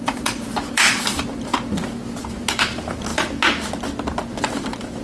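Plastic retaining clips of an Acer Aspire 5738 laptop's screen bezel snapping into place as the bezel is pressed down by hand: a series of short, sharp clicks, about six in the first few seconds, the loudest about a second in.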